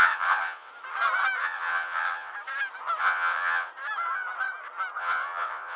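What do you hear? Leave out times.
A flock of geese honking continuously, many calls overlapping into a dense chorus.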